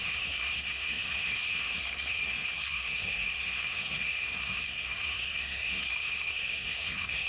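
Electric polisher with a foam buffing pad running steadily while buffing a painted motorcycle body panel: a steady motor whir with a hissy top. It shuts off at the very end.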